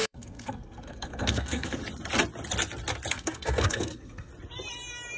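A brief burst of TV static with a steady beep, then a rapid, irregular clatter of clicks and taps for about four seconds. Near the end, a cat's drawn-out meow begins.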